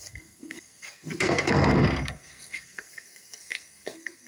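A brief rushing, rubbing noise about one and a half seconds in, lasting about a second, from the phone being carried and jostled. Faint scattered clicks around it.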